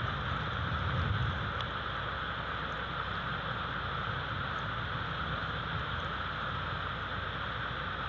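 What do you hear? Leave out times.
Steady, even hiss from an outdoor nest-cam microphone during a snowstorm.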